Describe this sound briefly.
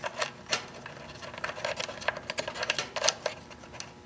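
Scattered small metallic clicks, taps and rattles as the throttle cable and its retaining nut are worked loose at the carburettor of a Honda GX31 engine.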